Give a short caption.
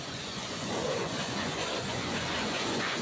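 Pressure washer jet spraying water onto a motorcycle's exhaust, footrests and spoked wheel: a loud, steady hiss of spray with spattering as the jet moves over metal and tyre.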